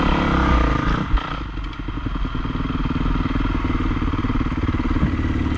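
Motocross bike engine heard close from the rider's helmet, running steadily; a thump about a second in, then the engine eases off briefly before running on evenly.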